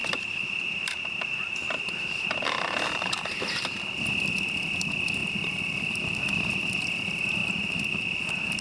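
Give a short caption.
Steady high-pitched insect trill held without a break.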